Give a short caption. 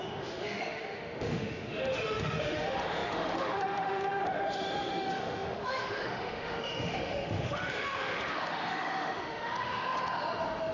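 Volleyball rallies in a gymnasium: the ball struck again and again and hitting the court in sharp, echoing smacks, over the shouts and talk of players and spectators.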